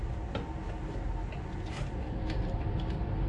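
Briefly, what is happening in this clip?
A steady low hum from a running machine, with a few faint steady tones in it, and scattered light clicks and knocks of metal parts being worked loose under a car.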